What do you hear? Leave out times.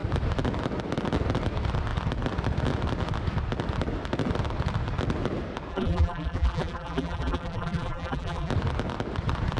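Fireworks going off nonstop: a dense run of booms and crackles.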